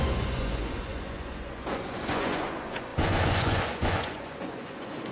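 Several handgun shots in a shootout, sharp bangs with a ringing tail, the loudest and densest about three to four seconds in, over a low rumble.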